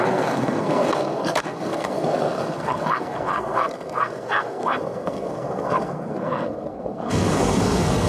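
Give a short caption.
Skateboard wheels rolling over concrete and pavement, broken by sharp clacks of the board popping, landing and hitting ledges and rails over several tricks.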